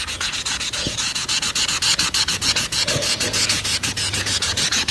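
Felt tip of an Imagine Ink marker scrubbing back and forth on a coloring book page, rubbing on the paper in quick, even strokes.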